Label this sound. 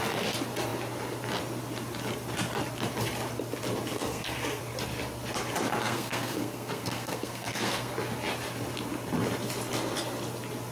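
cat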